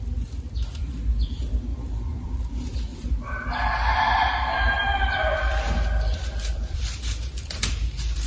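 A rooster crows once, a single call of about three seconds starting a third of the way in, over a steady low hum. Light crackling of stiff broom bristles near the end.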